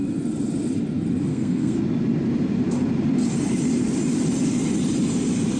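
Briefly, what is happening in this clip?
NSTCM metre-gauge electric train running along the line: steady electric motor whine over the rumble of wheels on rail.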